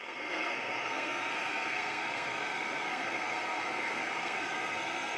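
Sanyo Campanetta radio switched on, its speaker giving a steady hiss of static with no station tuned in. The hiss comes up over the first half second, then holds even.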